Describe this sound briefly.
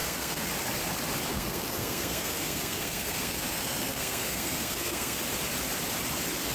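Niagara River rapids rushing steadily: an even, unbroken wash of white water.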